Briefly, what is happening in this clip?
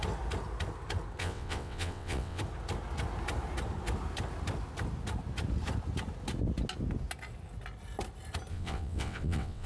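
Pestle pounding a spicy salad in a mortar.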